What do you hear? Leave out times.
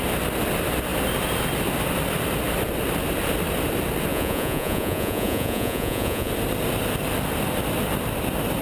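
Riding noise from a BMW F650GS motorcycle at steady road speed: a loud, even rush of wind buffeting the camera microphone, with the engine running underneath.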